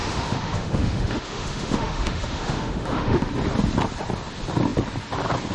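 Wind buffeting the camera microphone during a fast downhill snowboard run. The board's edge scrapes through the snow in irregular louder surges as it turns.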